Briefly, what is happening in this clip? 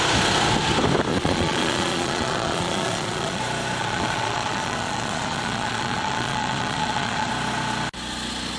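Small portable gas generator engine running at a steady speed.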